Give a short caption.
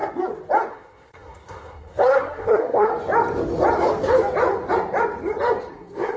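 Large mastiff-type dogs barking and yelping rapidly and continuously, the barks overlapping.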